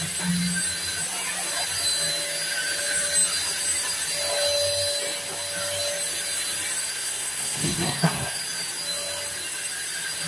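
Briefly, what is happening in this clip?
Cordless stick vacuum cleaner running steadily, its motor giving a constant high whine over a hiss.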